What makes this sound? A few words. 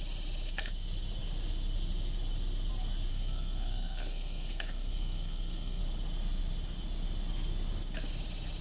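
insects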